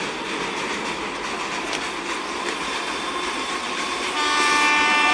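Electric multiple unit local train running steadily over a truss bridge. About four seconds in, a train horn sounds loud, and about a second later it drops to a lower pitch and holds.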